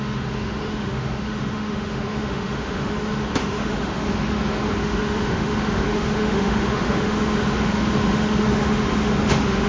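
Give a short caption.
Steady mechanical hum and rushing noise of running bakery equipment.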